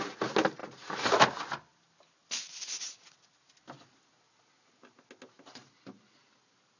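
Handling noise of a phone being moved around a car's interior: rustling and scraping for about two seconds, a short hiss, then a few light clicks and knocks.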